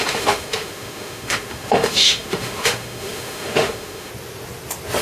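Items being handled and rummaged through in a plastic zip-lock bag: a few light clicks and soft rustles, scattered about once a second.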